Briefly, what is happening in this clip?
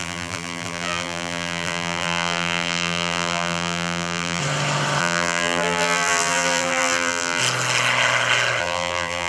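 MXS aerobatic plane's Lycoming IO-540 engine and propeller at takeoff power, growing louder as it passes close.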